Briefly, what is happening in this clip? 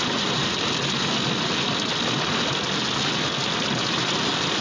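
Heavy rain falling in a thunderstorm, a steady even hiss.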